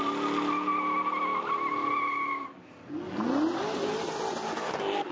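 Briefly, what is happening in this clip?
Muscle cars doing burnouts one after another: engines revving hard, rising and falling in pitch.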